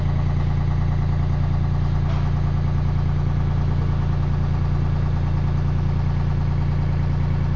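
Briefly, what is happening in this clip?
Engine of the construction lifting machinery running steadily at a constant speed: a deep, even hum that doesn't rise or fall.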